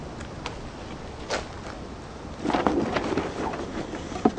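Handling noise from a cardboard box and packaging being rummaged through. There is a sharp tap about one and a half seconds in, a longer rustle around three seconds, and a few small clicks near the end.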